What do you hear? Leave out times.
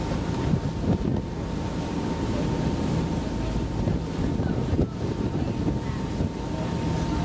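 Passenger ferry's engines running with a steady low drone, wind buffeting the microphone, and a faint steady high whine over it.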